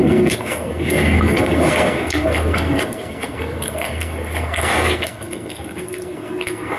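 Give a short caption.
Fingers squeezing and mixing dahi pakhala (cooked rice soaked in water and curd) in a steel bowl.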